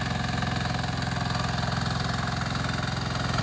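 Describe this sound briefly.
Walk-behind power tiller's small engine running steadily under load while its rotary tines till the soil.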